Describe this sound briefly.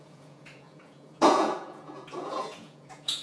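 Metal dog food bowl handled on a hard kitchen floor: faint clicks.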